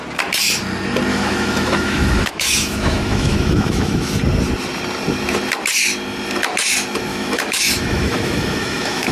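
Pneumatic nail gun firing nails overhead into tongue-and-groove soffit boards: about seven sharp shots at uneven intervals, each followed by a short hiss of exhaust air. A steady low hum runs underneath.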